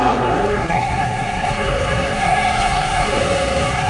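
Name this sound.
crossing alarm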